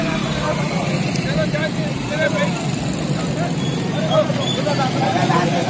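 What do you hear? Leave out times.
Several men talking at once outdoors, overlapping indistinct voices, over steady road-traffic noise.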